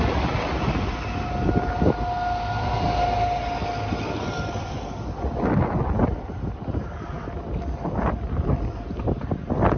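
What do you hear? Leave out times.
Wind buffeting the microphone on a moving bicycle, over a low rumble of vehicles and machinery.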